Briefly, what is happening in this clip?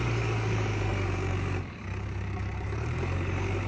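JCB 3DX Xtra backhoe loader's diesel engine working, its pitch rising and falling several times as the machine drives and carries soil in its front loader bucket.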